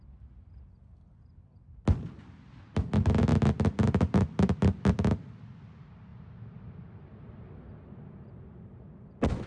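Daytime aerial firework canister shell: one sharp bang as it breaks, then a rapid string of more than a dozen loud salute reports over about two seconds. Another single sharp bang comes near the end.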